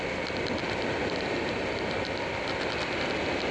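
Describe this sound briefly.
Steady rush of wind and road noise at speed on a motorcycle-mounted camera, with the motorcycle's engine running underneath.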